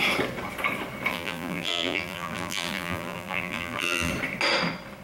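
Metal fork and knife scraping and clinking against a plate while braised beef short rib is cut, with four sharper clinks spread through.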